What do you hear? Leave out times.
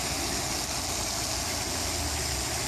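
Steady outdoor street ambience: a low rumble of idling engines under a constant high hiss, with no sudden events.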